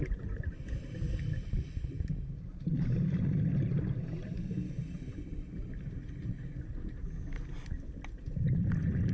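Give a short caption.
Scuba diver's regulator breathing heard underwater.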